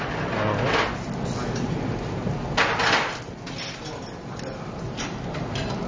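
Pork sizzling on a tabletop grill with clinks of cutlery and dishes, the sizzle swelling louder about half a second in and again about two and a half seconds in.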